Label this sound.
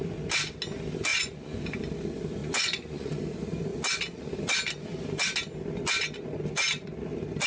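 hammer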